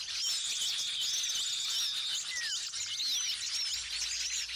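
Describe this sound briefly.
Bird-trapping lure recording of many small birds calling at once, a dense, restless chatter of short high chirps and twitters.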